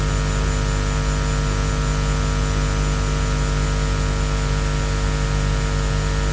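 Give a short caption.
Steady electrical hum with many fixed tones over a faint hiss, unchanging throughout.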